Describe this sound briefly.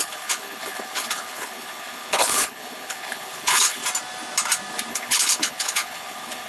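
Steel steam pipe bends being filed and scraped by hand to prep them for welding: irregular rasping strokes with pauses between them.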